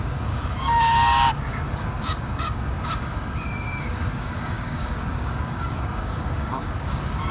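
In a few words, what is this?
goose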